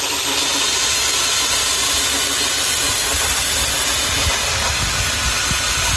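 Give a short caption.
Powered rotary scissor edger running steadily, its toothed star blade spinning against the lawn edge beside a concrete path and cutting the grass with a steady hiss, with a few low bumps.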